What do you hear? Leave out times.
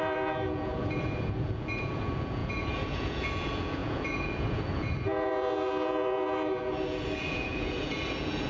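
Two EMD GP39-2 diesel locomotives approaching with a steady low engine rumble, their horn sounding the grade-crossing signal: two long blasts.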